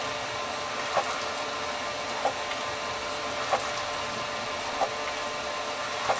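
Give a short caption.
ENCAD NovaJet 750 wide-format inkjet printer running a print job.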